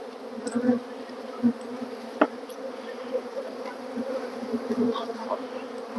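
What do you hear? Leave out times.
Honeybees buzzing around an opened hive, a faint, steady hum.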